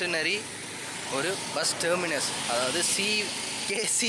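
A man talking in short phrases over steady outdoor background noise.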